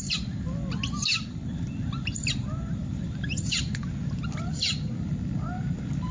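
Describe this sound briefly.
Baby macaques calling.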